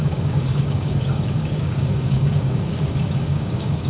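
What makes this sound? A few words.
background noise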